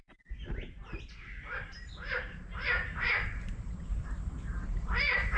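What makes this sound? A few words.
bird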